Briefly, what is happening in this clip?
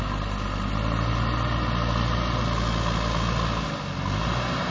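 JCB 3DX backhoe loader's diesel engine running under load as the machine drives and works its front loader, the engine note dropping and rising again several times.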